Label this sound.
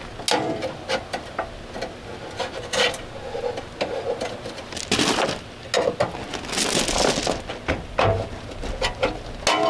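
angle grinder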